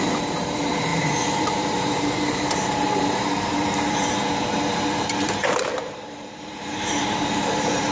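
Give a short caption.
PE prestressed corrugated pipe extrusion line running: a steady mechanical hum from its motors and drives, with a few held tones.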